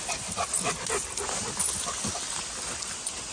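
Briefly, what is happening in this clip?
A dog panting throughout.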